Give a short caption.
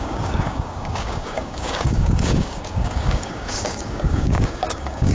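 Footsteps through dry fallen leaves on a forest floor: a few uneven steps.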